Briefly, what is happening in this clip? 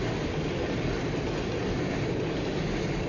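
Freight train flatcars rolling past: a steady rumble of steel wheels on rail with clickety-clack over the rail joints.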